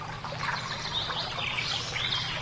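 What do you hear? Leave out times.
Frogs croaking in a dense chorus of rapid, rattling calls that overlap and keep going.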